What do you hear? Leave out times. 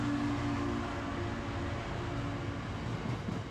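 Class 66 diesel freight locomotive.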